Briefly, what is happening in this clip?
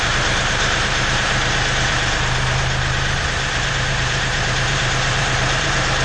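Compact tractor's diesel engine running steadily at a low, even speed, heard from the operator's seat inside a steel shipping container.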